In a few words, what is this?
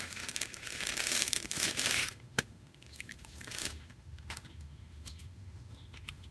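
plastic bag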